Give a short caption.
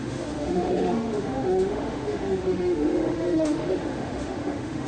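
Indistinct chatter of voices, continuous throughout, with a few faint clinks.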